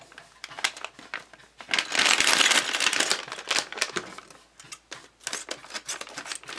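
A crinkly Playmobil blind bag being handled and torn open by hand. The crackling of the packaging is loudest about one and a half to three and a half seconds in, then gives way to scattered short crinkles and clicks as the bag is pulled apart.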